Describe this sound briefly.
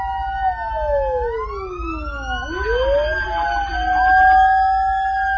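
Fire truck siren wailing, heard from inside the cab.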